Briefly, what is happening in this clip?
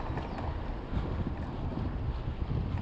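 Wind buffeting the microphone of a camera on a moving bicycle, with city car traffic alongside.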